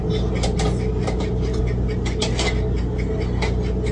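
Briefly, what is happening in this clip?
Scattered light clicks and taps of kitchen handling at the stove, irregular and sparse.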